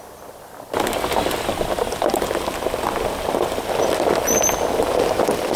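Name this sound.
tyres on gravel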